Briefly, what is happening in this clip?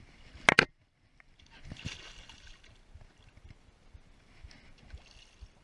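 Water splashing and sloshing against a plastic kayak as a hooked kingfish is brought alongside the hull. Sharp knocks on the kayak cut through.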